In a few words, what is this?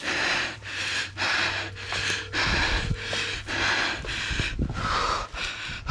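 breathing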